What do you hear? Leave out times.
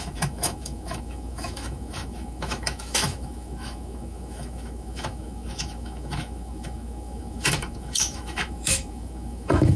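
Scattered light clicks and knocks of plastic and metal as the opened boombox's chassis and circuit board are handled and a long screwdriver works at a stuck screw.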